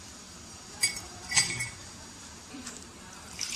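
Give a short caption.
A few sharp glassy clinks.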